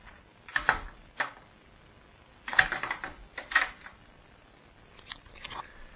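Plastic milk crate clattering and scraping on the floor as dogs paw and nose at it to get at the bones underneath: a few short clatters, the loudest cluster about two and a half seconds in, then fainter knocks near the end.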